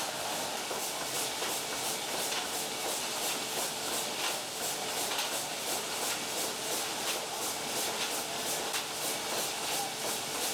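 A ship's 800 hp triple-expansion steam engine running, its cranks, connecting rods and valve gear making a steady, rhythmic clatter of several knocks a second.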